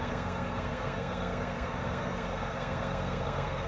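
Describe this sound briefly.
John Deere 8R 370 tractor's six-cylinder diesel engine idling steadily.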